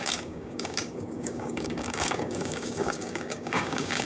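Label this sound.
plastic wrapper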